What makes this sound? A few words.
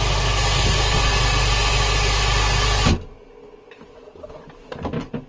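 air pump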